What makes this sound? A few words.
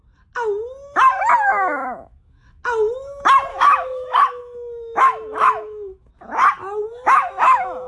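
dog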